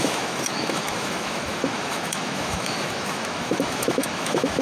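Scissors snipping through a small piece of leather: scattered short clicks, with a quick run of snips near the end, over a steady outdoor hiss.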